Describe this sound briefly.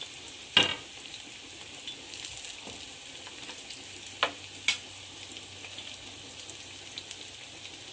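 Corn-fritter batter sizzling and crackling as it shallow-fries in hot oil in an enamelled cast-iron skillet.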